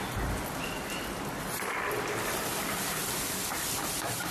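Freshly washed, chopped long beans sizzling in hot fried masala in an aluminium pressure cooker: a steady hiss, with a few sharp clicks near the end.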